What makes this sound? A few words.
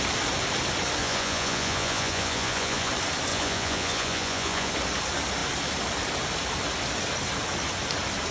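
rain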